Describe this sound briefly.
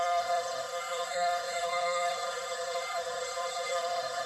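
Federal Signal Model 5T tornado siren sounding a steady alert tone at full speed during a test: two steady tones together in a chord, holding pitch and level without rising or falling.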